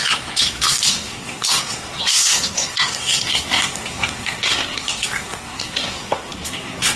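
Close-up eating sounds: a person biting and chewing crunchy deep-fried fish, with irregular crackly crunches, the loudest about two seconds in.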